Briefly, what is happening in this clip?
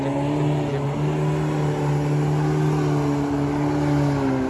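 A Mitsubishi Canter truck's diesel engine labours at full load up a steep incline with a deep, heavy drone.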